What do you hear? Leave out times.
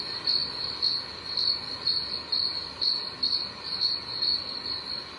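Recorded cricket chirping, played from a phone's cat-game video.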